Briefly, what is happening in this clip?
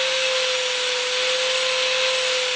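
A high-revving power tool cutting metal, running steadily with its pitch dipping and recovering slightly as it is loaded.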